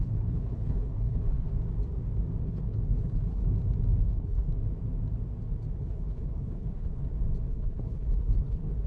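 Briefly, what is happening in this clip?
Steady low road and engine rumble of a car driving, heard from inside the cabin, with a few faint clicks.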